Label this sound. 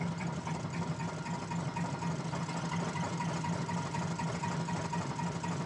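truck engine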